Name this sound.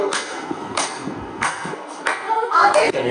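clapping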